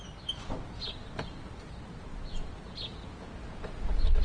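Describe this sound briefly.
Small birds chirping over and over in short high notes, over a gusting low rumble of wind on the microphone. A few light metallic clicks come from the hand tool at work on the motorcycle's bolts.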